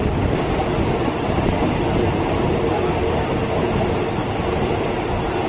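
Train running steadily along the rails: a continuous, even rumble.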